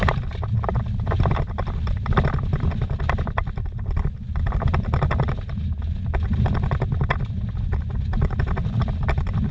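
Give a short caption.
Road noise inside a vehicle driven fast over a rough dirt road: a steady low rumble of engine and tyres, with frequent knocks and rattles as it jolts over the gravel.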